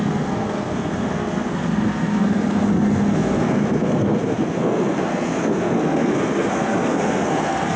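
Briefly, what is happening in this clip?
CAT diesel engine of a Challenger SP115B self-propelled swather running steadily as the machine drives slowly across a gravel lot.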